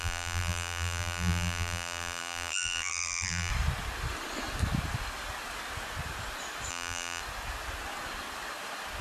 calm and monotone ambience at the border of the forest, São Sebastião da Grama - SP, Brasil - woodpecker vocalization in the bord of the forest.
Here you are hearing a woodpecker in the subtropical forest of southeast Brazil. This soundscape archive is supported by Projeto Café Gato-Mourisco – an eco-activism project host by Associação Embaúba and sponsors by our coffee brand that’s goals offer free biodiversity audiovisual content.
Recorded with a Canon DlSR 5d mark II
We apreciare a lot your visit here. Have fun! Regards
Pedro Lotti C. Dias
Região Sudeste, Brasil